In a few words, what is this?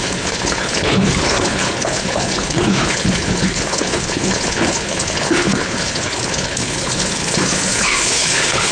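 frying food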